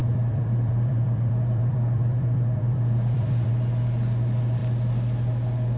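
A steady low hum at an even level, with a fainter higher tone held above it.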